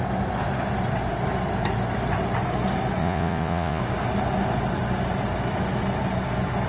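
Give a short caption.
Heavy diesel engines of a six-wheel dump truck and a Hitachi excavator running, as the truck manoeuvres into position to be loaded.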